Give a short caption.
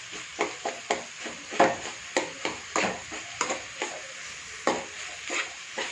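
A metal spatula stirring and mashing boiled potato into vegetable stuffing in a metal pan, with many quick scrapes and taps against the pan. Under it, a steady sizzle of frying over full flame.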